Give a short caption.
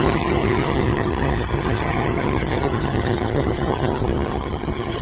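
Union Pacific coal train's hopper cars rolling past at speed with a steady rumble of wheels on rail.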